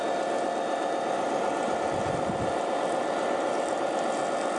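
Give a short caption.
Radio-controlled model fire trucks running with a steady engine-like hum.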